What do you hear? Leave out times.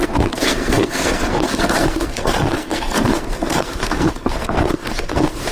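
Close-miked crunching and chewing of shaved ice: a dense, continuous run of sharp icy crunches.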